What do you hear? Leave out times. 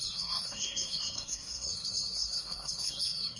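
A flock of rose-ringed parakeets chattering while feeding, many short, high chirps and squawks overlapping without a break.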